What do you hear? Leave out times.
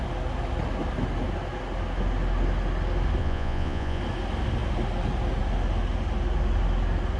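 TransPennine Express Class 185 diesel multiple unit running into the station, growing steadily louder as it approaches.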